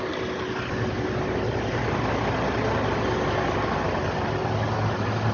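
Heavy truck engine idling, a steady low rumble that grows a little louder in the middle.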